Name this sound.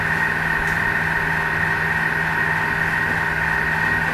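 food processor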